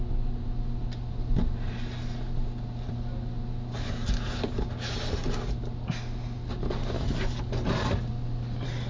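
Cardboard box scraping and rustling as it is slid down out of a ceiling hatch, with a few sharp knocks and clicks. A steady low hum runs underneath.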